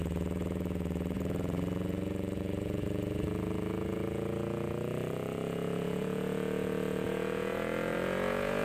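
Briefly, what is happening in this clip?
Kawasaki ER-6f's 649 cc parallel-twin engine through an aftermarket F2Racing dual-muffler exhaust.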